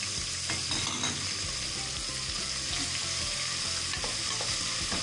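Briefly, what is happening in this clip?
Sliced onions sizzling in hot coconut oil in a pressure cooker while being stirred, with a steady hiss and a few clicks of the spoon against the pot.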